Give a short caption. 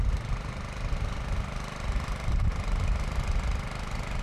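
Generator engine running steadily, driving a small pump that draws water out of the culvert.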